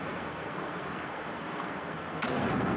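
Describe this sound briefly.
A car running, heard from inside the cabin.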